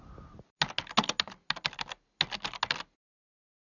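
Rapid, sharp clattering clicks in three quick bursts, loud, stopping abruptly.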